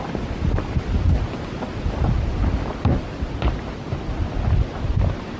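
Footsteps on loose bark chippings over low wind noise on the microphone, with a few sharper knocks a little past halfway.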